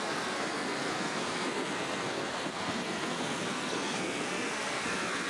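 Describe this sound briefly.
The River Tees cascading down the rocks of Cauldron Snout waterfall: a steady, even rush of white water.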